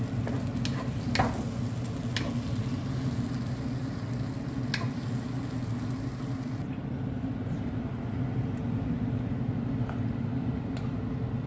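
Onions and tomato frying in sauce in a wok, sizzling as a wooden spoon stirs them, with a few sharp taps of the spoon against the pan. A steady low hum runs underneath, and the sizzle thins out about six and a half seconds in.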